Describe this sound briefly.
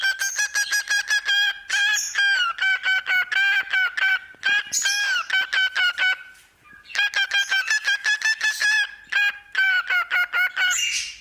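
Cockatiel calling right into a close microphone: long runs of rapid, pulsing whistled notes at a fairly steady pitch, broken by a few brief pauses.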